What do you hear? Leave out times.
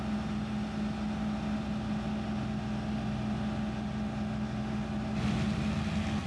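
Vintage fire engine's motor running steadily at a constant speed to drive its water pump, a strong even hum over a rushing hiss.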